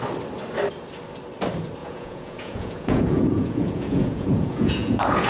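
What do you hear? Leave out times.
Bowling alley lane sounds.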